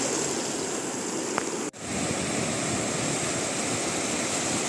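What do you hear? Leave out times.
Sea surf washing over the sand: a steady rush of breaking waves and foam.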